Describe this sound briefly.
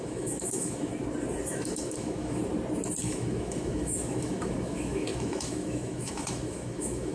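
Scattered clicks of a computer keyboard and mouse, a few at a time with pauses between, over a steady low hum.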